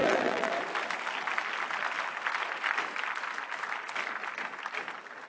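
Congregation applauding, a dense patter of many hands clapping that dies away toward the end.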